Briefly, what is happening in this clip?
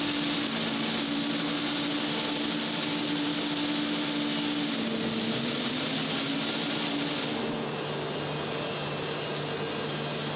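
Heavy ring rolling mill running as it rolls a red-hot forged steel shell.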